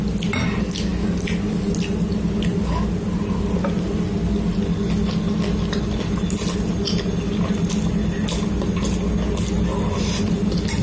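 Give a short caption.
Metal spoon and fork clinking and scraping against a glass bowl while noodles are stirred and scooped, with a few sharper clinks standing out, over a steady low hum.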